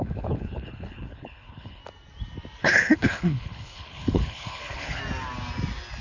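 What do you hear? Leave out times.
Electric RC airplane's 2216 brushless motor and 10x7 propeller whining as it flies past overhead.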